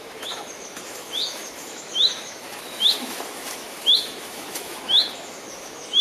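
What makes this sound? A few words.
bird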